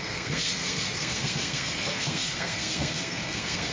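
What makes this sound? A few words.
tap water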